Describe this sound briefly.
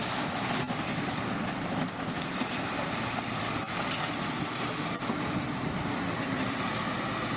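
Large Caterpillar diesel engines of a 992G wheel loader and a 777C haul truck running loud and steady under load, with a faint high whine wavering in pitch.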